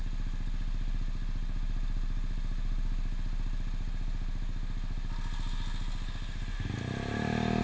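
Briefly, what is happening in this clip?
Yamaha Cygnus scooter's single-cylinder engine idling steadily while stopped.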